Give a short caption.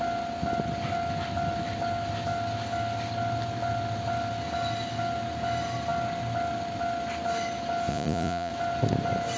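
Echigo Tokimeki Railway Setsugekka resort diesel railcar set creeping along during a shunting move, its engine and running rumble growing as it draws near.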